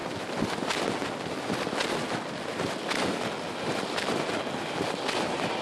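Phone microphone inside a trouser pocket, with the pocket fabric rubbing and scraping over it as the wearer walks: loud crackly swishes in a regular rhythm about once a second, over a steady noisy background.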